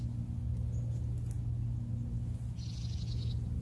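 Two short high trills, one at the start and one about three seconds in, typical of a bird call, over a steady low hum.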